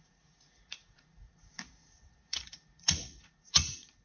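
Plastic-faced mallet tapping a wrist pin out of a Yamaha 760 jet ski piston: a few faint clicks, then about four sharp taps in the last two seconds, three of them loud.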